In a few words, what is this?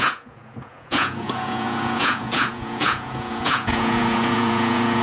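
nail gun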